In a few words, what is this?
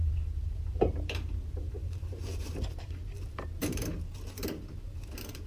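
ratchet screwdriver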